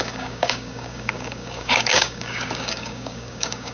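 Crankbait package being opened by hand: scattered clicks and crinkling of the packaging, with one short loud rustle about two seconds in.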